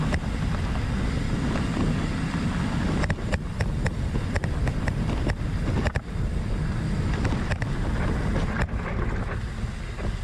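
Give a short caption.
Mountain bike rolling along a dirt singletrack, with the low rumble of its tyres on the trail and wind rushing over the microphone.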